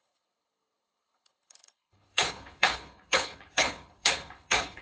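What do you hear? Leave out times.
Hammer striking steel steering parts, knocking a tie rod end loose from a C10's front steering.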